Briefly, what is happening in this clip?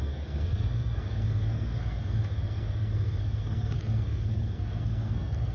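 Steady low rumble of a bus on the move, heard from inside the cabin, with faint indistinct voices beneath it.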